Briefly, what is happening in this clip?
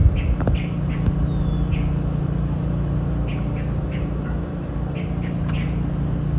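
Small birds chirping and calling in short scattered notes, with a few brief falling whistles, over a steady low hum.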